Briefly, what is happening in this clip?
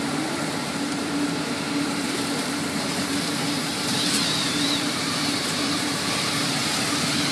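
Steady low engine hum and outdoor traffic noise as a police motorcycle escort and a black BMW saloon drive slowly past.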